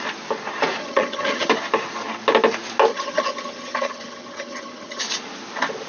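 Thin pine slats being handled and set into a wooden jig on a workbench: scattered light wooden clicks and taps, with one sharp knock about three seconds in.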